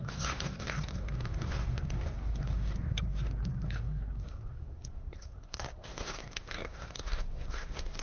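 Kettle-cooked potato chips crunching as they are bitten and chewed, in quick clusters of crunches just after the start and again about five and a half seconds in. A low steady hum underneath fades out about halfway through.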